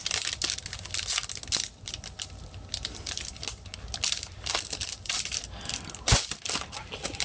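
Foil wrapper of a hockey card pack being torn open and crinkled in the hands: a dense, irregular crackle, with one sharp click about six seconds in.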